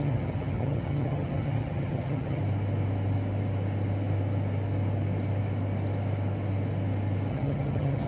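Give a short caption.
A steady low mechanical hum with constant noise under it.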